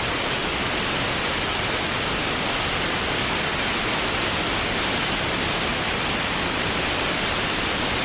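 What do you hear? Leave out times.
Tenya CUT50 plasma cutter's torch cutting through a 10 mm steel plate.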